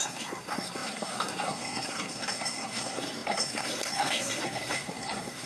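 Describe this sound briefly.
Horse's hooves clip-clopping as it pulls a sleigh.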